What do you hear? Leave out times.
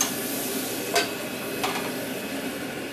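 Food frying in a food-truck kitchen: steady sizzling with irregular sharp clacks of a metal utensil stirring and striking the pan or griddle, over a steady low hum.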